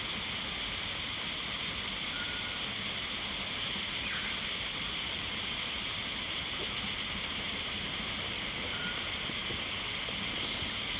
華龍巷, 魚池鄉五城村 - Cicadas cry and Bird sounds
In the woods, Cicadas cry, Bird sounds
Zoom H2n MS+XY